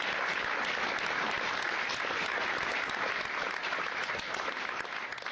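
Audience applause, many people clapping, gradually fading out.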